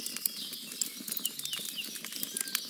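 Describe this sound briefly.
Wood fire crackling and popping steadily as a log burns.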